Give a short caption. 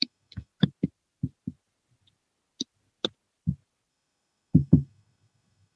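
Mouse clicks, about a dozen sharp single clicks at irregular intervals, some in quick pairs.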